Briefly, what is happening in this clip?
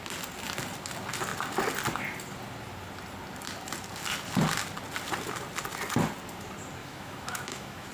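A plastic-wrapped parcel being cut open with a pocket knife: scattered crinkling and tearing of the plastic wrap.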